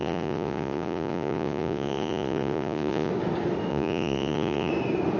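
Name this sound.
subway train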